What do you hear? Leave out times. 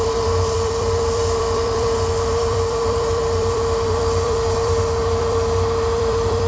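Laser cutter running while it cuts a wooden sheet: a steady, fan-like machine hum with a constant mid-pitched whine over a low rumble.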